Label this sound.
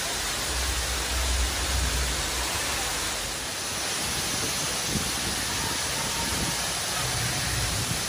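waterfall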